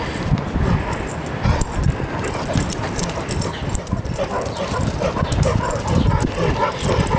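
A Rottweiler running and playing on grass: irregular dull thuds of its footfalls and rustling, with scattered light clicks.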